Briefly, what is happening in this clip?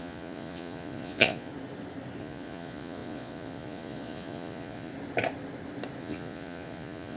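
Sliced banana pieces tipped from a bowl, dropping and knocking into a plastic mini-chopper bowl: about five short soft knocks at uneven spacing.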